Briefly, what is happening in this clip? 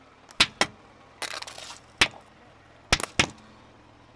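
A car tyre rolling over plastic toys and squeeze bottles and crushing them: about four bursts of cracking, crunching plastic with sharp snaps, separated by short pauses.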